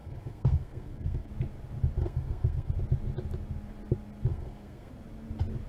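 Handling noise from hands and a screwdriver working inside an open laptop base as an M.2 SSD is secured in its slot. There are soft low thumps and a few small clicks, with one sharper, louder click near the end.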